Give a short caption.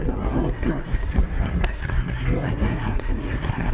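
Wind buffeting the microphone of a chest-mounted GoPro Hero3 as the bike rides along: a loud, steady rushing noise, heaviest in the low end, with no let-up.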